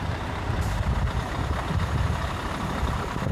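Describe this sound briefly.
Scania R520's V8 diesel engine running as the truck and trailer pull slowly across the yard, a steady low rumble. Irregular loud low buffets of wind hit the microphone several times.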